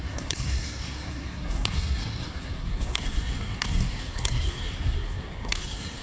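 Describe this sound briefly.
Honor guard marching in slow ceremonial step.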